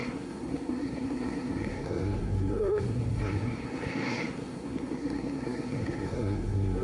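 A one-week-old tabby kitten gives two short, high mews about four seconds apart, with soft breathy sounds in between.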